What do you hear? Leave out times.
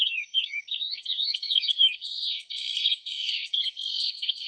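Lesser seed finch (curió) singing.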